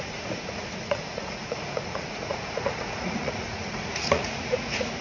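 Wire whisk stirring thin cake batter in a glass bowl: faint wet squishing with scattered light ticks, and a couple of sharper clicks near the end.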